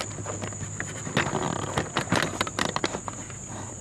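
Steady high-pitched insect trill, with scattered short clicks and scuffs on top, most of them in the middle of the stretch.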